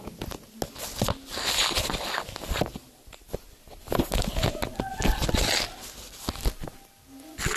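Irregular knocks, taps and rustles, some loud, from handling as the phone is moved about close to the microphone on a tiled floor.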